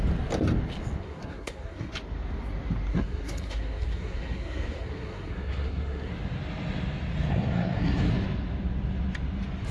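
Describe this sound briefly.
Heavy diesel truck engine idling with a steady low rumble, under sharp knocks and clicks of cab-door handling.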